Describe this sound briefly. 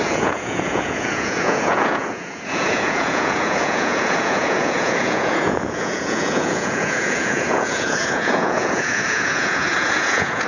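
Zip-line trolley pulleys running along a steel cable during a ride, a steady rushing whir with a high whine, mixed with wind buffeting the microphone.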